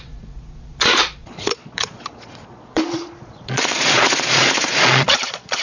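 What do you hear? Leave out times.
Airsoft guns firing one after another, beginning with a VFC H&K 417 gas blowback rifle: single sharp shots mixed with fast full-auto bursts.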